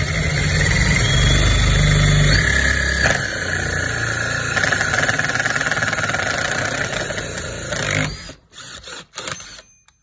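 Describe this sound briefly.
Ridgid cordless drill spinning a 1¾-inch hole saw through a Lexan polycarbonate sheet.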